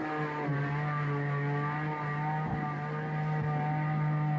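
An off-road SUV's engine revved hard under full throttle, holding a steady high pitch as it strains to climb a slippery mud slope.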